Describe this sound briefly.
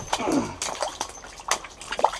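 A freshly landed burbot flopping on a wet ice-shack floor: irregular wet slaps and splatters as it thrashes and is grabbed at.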